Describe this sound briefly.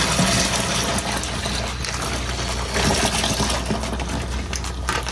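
Wine-kit juice concentrate pouring from its plastic bag into a plastic bucket of water.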